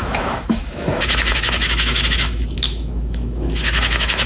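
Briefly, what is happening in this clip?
Small Swiss Army knife being scrubbed with a scouring sponge.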